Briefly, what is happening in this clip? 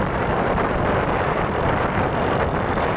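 A motorcycle riding along at speed, heard from the rider's seat: a steady rush of wind and engine and road noise.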